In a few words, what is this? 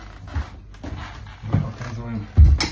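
weight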